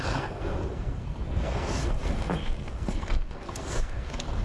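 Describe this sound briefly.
Wind buffeting the microphone with a steady low rumble, over sea noise and a few short clicks.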